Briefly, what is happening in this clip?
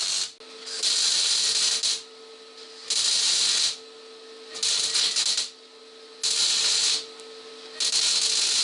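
Electric arc welding done in short stitch welds.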